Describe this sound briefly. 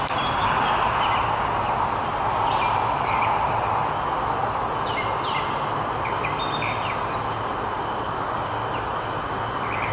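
Outdoor background noise with faint short chirps, probably birds, scattered through it and a thin steady high tone. Three sharp clicks stand out.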